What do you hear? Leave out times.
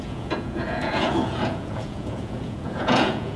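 Handling noises at the front of a van with its hood up: rubbing and rustling as the diesel exhaust fluid filler is capped and the hood is lowered.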